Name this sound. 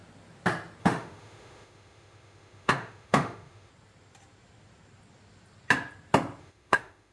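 wood knocking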